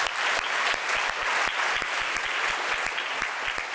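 An audience applauding: a steady round of clapping from many people, welcoming a speaker to the floor.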